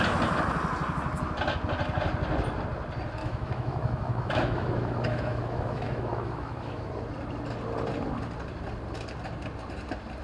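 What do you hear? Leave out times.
Scrapyard demolition of a railway locomotive: excavators' diesel engines running while their grapples tear at the metal body.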